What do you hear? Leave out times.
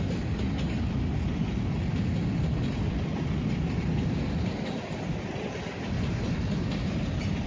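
Covered hopper cars of a freight train rolling past, steel wheels clacking over the rail joints over a steady heavy rumble.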